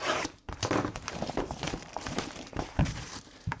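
Irregular crinkling, rustling and light knocks as a Topps Chrome trading card box and its wrapping are handled and opened by hand.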